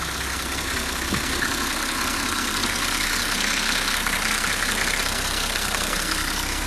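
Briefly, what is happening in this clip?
Isuzu Journey bus's TD42 straight-six diesel idling steadily, with a few light knocks.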